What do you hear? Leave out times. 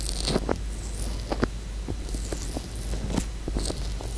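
Fingertips massaging the silicone ear of an SR3D binaural microphone: close, muffled rubbing and pressing with frequent irregular crackles and soft clicks as the thumb works into the ear canal and folds.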